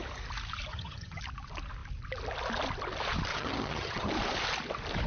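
Water splashing and dripping against a small boat, with wet rustling and small knocks as fish are picked out of a gill net; a louder low rumble comes near the end.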